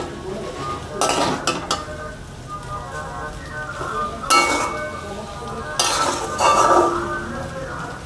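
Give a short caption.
Stir-frying boiled egg noodles and vegetables in a metal kadai (wok): a metal spatula scrapes and knocks against the pan in irregular strokes over a steady sizzle.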